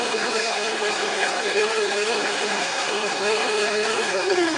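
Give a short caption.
High-powered blender running, blending soaked nuts and water into a cream.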